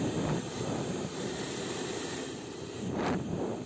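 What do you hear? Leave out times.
Politun handheld hair dryer blowing steadily.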